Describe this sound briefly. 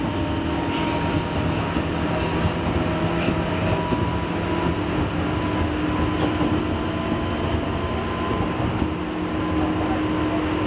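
JR 201 series armature-chopper electric train heard from inside the carriage while running between stations: steady motor and running-gear whine over wheel-on-rail noise.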